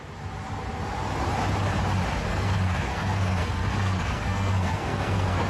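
Diesel passenger train running through the station past the platform. The rush of wheels and engines builds to a peak through the middle and fades near the end, over a low throb pulsing about twice a second.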